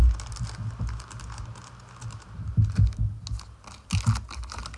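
Hands handling football trading cards and their foil packs on a cloth-covered table: a loud knock at the start, then light rustling and a few more taps and knocks about three and four seconds in.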